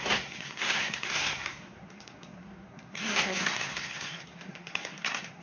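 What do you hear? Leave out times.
Thin plastic bags crinkling and rustling as they are handled, in two long stretches.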